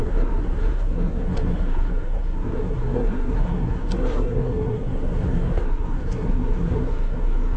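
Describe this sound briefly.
Skid-steer loader engine running steadily under load while pushing snow with a snow-pusher box. Its pitch steps up and down a few times as the machine works.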